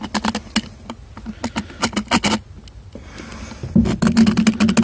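Light metallic clicks and rattles of carriage bolts and saw chain being handled as the bolts are pushed through the holes in an electric chainsaw's bar. A knock about four seconds in, then denser rattling.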